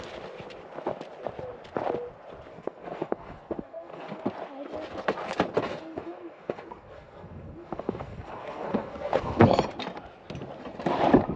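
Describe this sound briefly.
Footsteps crunching on thin snow and brushing through dry sagebrush in a quick, uneven run of short impacts, with indistinct voices now and then.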